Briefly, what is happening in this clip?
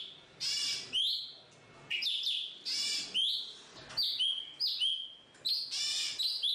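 Golden-fronted leafbird singing to call its flock.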